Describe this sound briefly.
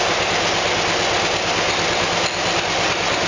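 1941 John Deere B's two-cylinder gasoline engine running steadily just after being started, with an even, rhythmic exhaust beat.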